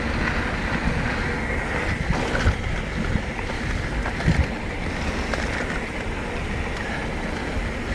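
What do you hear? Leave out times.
Wind rushing over the camera microphone as a mountain bike rolls fast down a dirt singletrack, with tyre noise on the dirt and a few sharp knocks and rattles from the bike over bumps.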